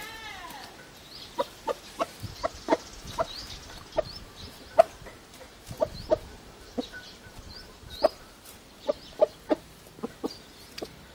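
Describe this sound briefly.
Rooster clucking in short, sharp notes, scattered irregularly.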